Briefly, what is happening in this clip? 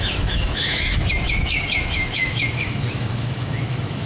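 Common myna calling.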